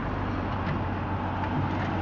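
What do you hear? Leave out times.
Road traffic passing close by.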